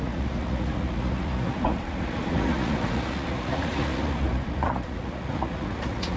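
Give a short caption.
Steady low rumble of wind and surf, with wind buffeting the microphone and a few scattered light clicks and knocks.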